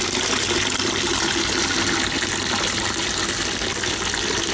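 Hot leftover backset from a moonshine still gushing in a steady stream from the still's drain pipe into a partly filled plastic bucket, splashing into the liquid already in it.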